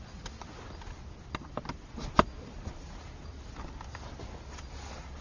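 Short clicks and knocks from the frame of a Captain Stag folding floor chair being handled and fitted together, with the loudest sharp knock about two seconds in.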